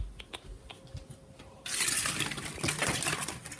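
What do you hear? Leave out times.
Phone being handled and moved: a string of small clicks and knocks.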